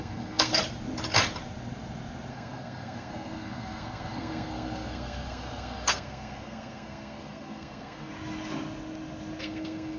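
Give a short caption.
Komatsu hydraulic excavator's diesel engine running steadily, with a hydraulic whine that comes and goes as the boom and bucket move. Sharp knocks sound several times as the bucket works the soil.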